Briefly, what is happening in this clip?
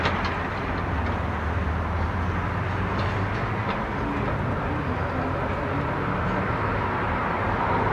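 Sydney electric tram car 24s running slowly along the track, its wheels rolling on the rails with a low hum and a few faint clicks.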